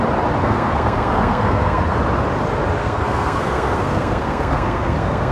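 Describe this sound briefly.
Steady road and tyre noise with engine hum inside a car driving at speed on a dual carriageway.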